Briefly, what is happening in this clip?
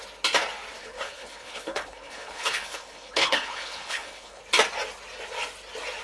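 Metal spoon stirring chicken pieces in a steel pot of hot oil and gravy: irregular scrapes and clinks of spoon against the pot, over a steady sizzle.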